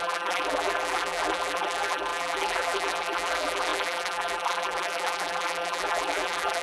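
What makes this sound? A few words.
river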